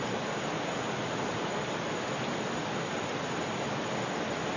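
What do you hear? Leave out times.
Steady rush of a flowing river, with a constant high-pitched drone of insects over it.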